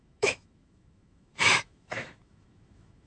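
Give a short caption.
A young girl crying: short sobbing gasps and sniffles, about eight separate bursts.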